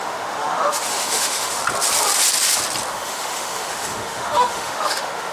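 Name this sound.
goose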